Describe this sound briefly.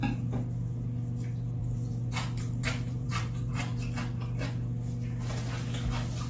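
Close-up eating sounds: chewing and slurping of black-bean-sauce noodles, with small clicks of wooden chopsticks against the dishes. A steady low hum runs underneath.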